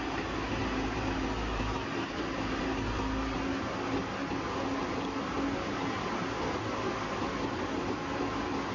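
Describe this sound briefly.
JCB tracked excavator's diesel engine running steadily as the machine moves, a constant loud drone with a low hum underneath.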